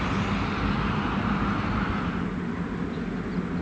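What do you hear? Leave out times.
Two diesel-electric road locomotives running light, their engines a steady low drone with a constant hum.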